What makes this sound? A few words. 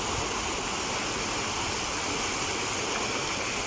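river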